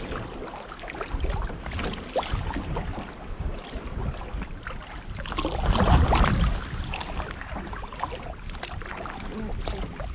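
Water splashing and sloshing against a kayak as it is paddled through small wind-driven waves, with wind rumbling on the microphone. The splashing swells briefly about five and a half seconds in.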